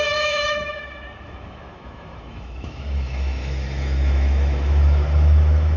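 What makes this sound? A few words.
vehicle horn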